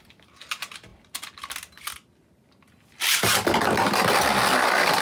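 After a few faint clicks and a short pause, two Beyblade Burst spinning tops are launched into a plastic stadium about three seconds in: a sudden, loud whirring rush as they spin and scrape across the stadium floor.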